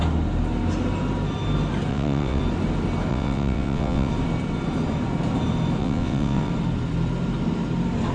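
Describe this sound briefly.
Caterpillar hydraulic excavator's diesel engine running under digging load.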